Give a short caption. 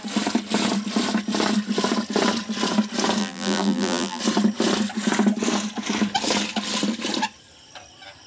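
Traditional rope-pulled wooden churning stick twisting back and forth in an aluminium pot of cream and curd.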